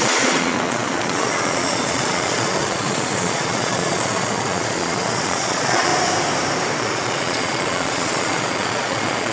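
Steady, fairly loud hiss of background noise with no clear tone or rhythm.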